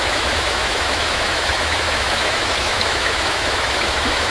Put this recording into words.
The sound of water streams, Birds singing